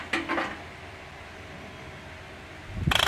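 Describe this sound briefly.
Handheld valve lapping tool running on an engine valve in a cylinder head, a fast, even buzzing rattle as it laps the valve against its seat.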